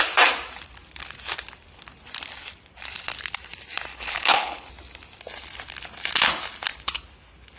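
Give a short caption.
A small parcel being wrapped by hand: about ten sharp tearing rips, spread unevenly, with crinkling of the wrapping material in between.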